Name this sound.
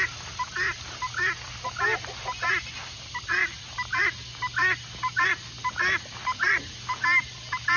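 guinea fowl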